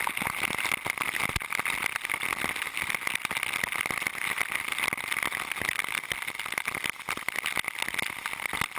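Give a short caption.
Waterfall pouring close up, a steady loud rush of falling water with constant crackling spatter as the water strikes the camera.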